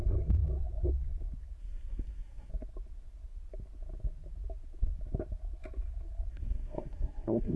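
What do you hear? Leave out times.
Muffled underwater sound picked up by a camera submerged in a river: a heavy low rumble of moving water with gurgling swells and scattered sharp clicks.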